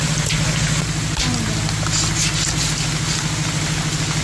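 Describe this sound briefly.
A knife chops through devil ray flesh on a wooden chopping block.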